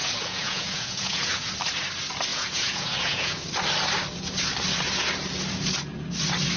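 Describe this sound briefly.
Wet sand-cement chunks crumbled and squeezed by hand in a tub of water: many short gritty crunches mixed with sloshing, trickling and splashing water.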